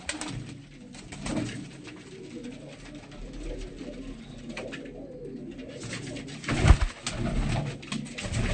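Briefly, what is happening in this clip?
Several domestic pigeons cooing.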